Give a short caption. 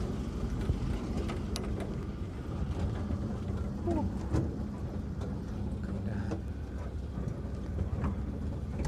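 Off-road tour jeep's engine running steadily as it drives over a rough, muddy dirt track, with knocks and rattles from the body jolting over ruts, heard from on board the open jeep.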